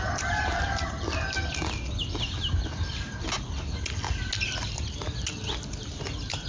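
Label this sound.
chicken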